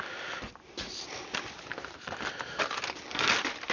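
Plastic vacuum packaging crinkling as it is peeled off a piece of raw pork tenderloin by gloved hands. The crackling is irregular and a little louder about three seconds in.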